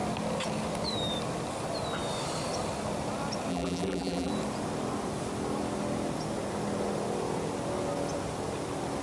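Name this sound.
train horn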